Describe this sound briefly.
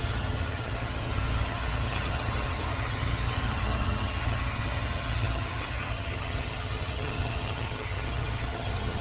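Broom-handle rounding machine running steadily, its electric motor giving a constant low hum while the rollers feed a wooden rod through the cutter head, which shaves it round with a hiss.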